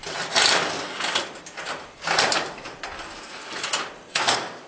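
Steel parts of a storage shed being handled during assembly, scraping and rattling in three bursts, the last near the end.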